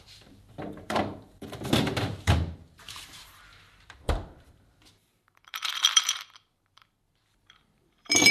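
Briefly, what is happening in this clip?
Kitchen handling sounds: a run of thunks, clinks and rustles as things are worked and set down, including a clicking rattle of small chocolate balls dropping into a glass.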